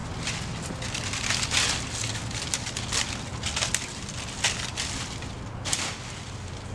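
Dry brush and dead branches crackling and crunching as they are piled and pushed down into a tractor's dump cart, in an irregular run of sharp crackles that is heaviest about one and a half seconds in and again near the end.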